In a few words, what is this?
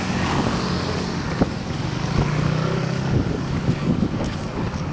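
wind noise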